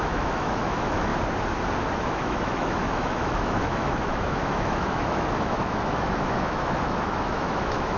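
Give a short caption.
Steady, unbroken rushing outdoor ambience beside a river lock, with no single event standing out.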